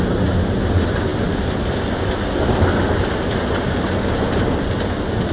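Heavy rain falling steadily, with a low rumble of rolling thunder.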